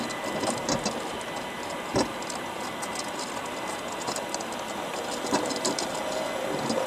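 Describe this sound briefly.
Irregular clicks, taps and crackling of crabs' shells and claws knocking against each other and the wire of a crab pot, heard underwater.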